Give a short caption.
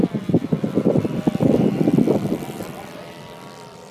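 A small propeller aircraft's engine hums steadily in the distance overhead.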